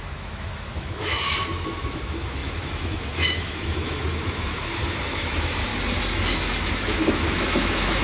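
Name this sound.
train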